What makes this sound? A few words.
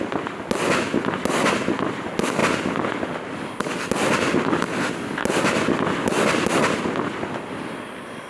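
firework fountain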